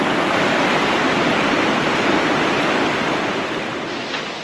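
Shallow mountain river rushing over boulders and small rapids: a steady rush of water that fades down over the last second or so.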